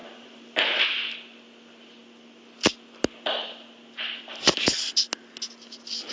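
Several sharp snaps with short hissing or scraping strokes between them, over a steady low hum: a chalk line being stretched and snapped onto a concrete floor to mark layout lines.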